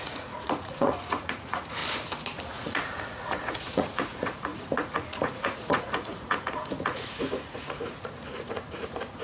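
Light, irregular taps and clicks of small wooden blocks and a glue bottle being handled and pressed into place on a wooden cabinet at a workbench, with a couple of short rustles.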